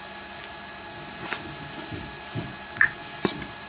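Fingertip taps and handling of a Kodak PlayTouch pocket camcorder: faint rubbing with a few short, sharp clicks, the loudest about three seconds in.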